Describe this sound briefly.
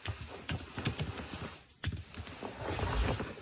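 Fingers typing: irregular light clicks and taps in small bunches.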